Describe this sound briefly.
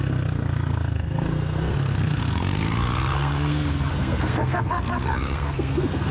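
Small single-cylinder Honda pit bike engines: one running steadily close by, with another bike's engine revving up and down as it is spun in doughnuts.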